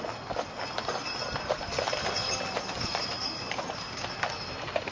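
Hooves of a harnessed horse pulling a wagon, clopping in an irregular run of knocks, with the wooden wagon rattling along.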